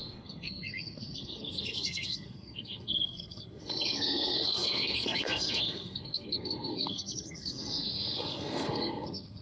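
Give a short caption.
Several songbirds singing and chirping in riverside trees.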